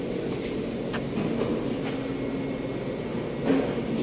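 Steady hum of machinery in a plastic-bottle factory, with a few light clicks between one and two seconds in and a louder knock near the end.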